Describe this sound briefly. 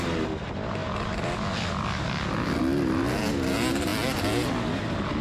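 Off-road dirt bike engine heard close up from the rider's own bike, revving up and easing off over and over as the throttle is worked over rough trail.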